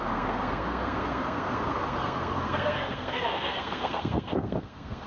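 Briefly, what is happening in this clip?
Outdoor street ambience: steady traffic noise with indistinct voices in the background.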